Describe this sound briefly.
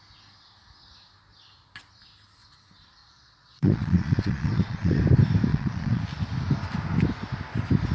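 Loud, irregular low rumbling from rubbing and knocking against the microphone.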